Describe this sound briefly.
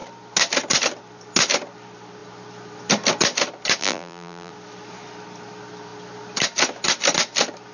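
Sharp clicks in short, irregular groups of two or three, coming in three bursts, over a faint steady hum.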